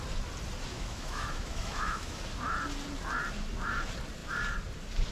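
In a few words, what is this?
bird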